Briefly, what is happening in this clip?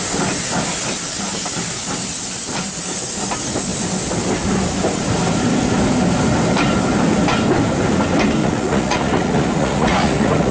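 Steam locomotive working a train past at close range.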